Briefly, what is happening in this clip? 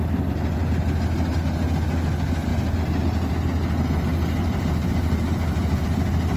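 Jasvir self-propelled combine harvester running steadily under load while cutting rice paddy: a heavy diesel engine hum with the even noise of the header and threshing machinery over it.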